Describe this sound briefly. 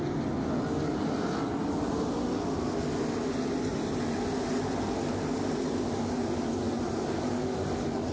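A field of 305 cubic-inch V8 sprint cars running together on the track, a loud, steady drone of many engines whose pitch wavers slowly up and down as they circle.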